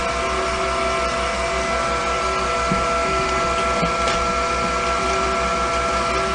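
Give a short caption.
Hand-held hair dryer running steadily, a rush of air with a steady motor whine.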